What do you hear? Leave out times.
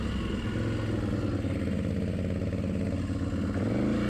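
ATV engine running at low, steady revs.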